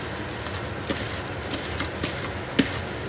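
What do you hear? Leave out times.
Shredded cabbage and kitchenware being handled during sauerkraut making.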